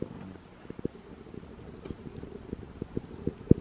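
Irregular soft low knocks and clicks from a hand-held camera being moved about, the loudest a little before the end.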